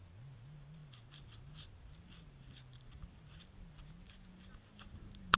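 Jet ski engine running at low revs, heard muffled as a low hum that wavers up and down in pitch, with light ticks over it and one sharp knock near the end.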